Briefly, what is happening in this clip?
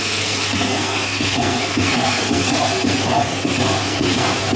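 Masala sizzling in a hot kadai as water is added because the masala has begun to stick, with a steady frying hiss.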